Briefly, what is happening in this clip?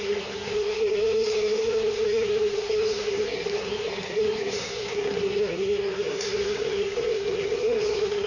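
Steady machine hum of a candy production line.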